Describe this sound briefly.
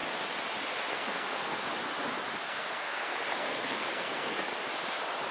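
Small surf breaking and washing up a sandy beach: a continuous rushing wash that swells as each wave breaks and eases between them.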